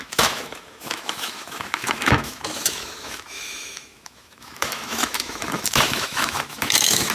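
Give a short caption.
A plastic mailing envelope being torn open and crinkled by hand as the wrapped contents are pulled out. It gives irregular bursts of crackling and rustling.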